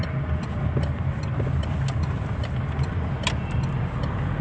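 Car driving, heard from inside the cabin: a steady low rumble of engine and road noise, with scattered light clicks and one sharper click about three and a half seconds in.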